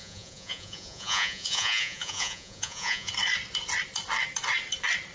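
A spoon scraping and knocking against a small bowl while crushed candlenuts are tipped out of it into a wok. The clicks and scrapes start about a second in and come in a quick irregular run, several a second.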